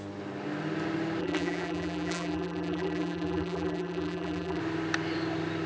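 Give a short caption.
Microwave oven set to full power.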